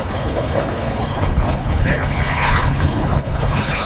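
Steady low background hum, with a high-pitched voice calling out a couple of times in the second half.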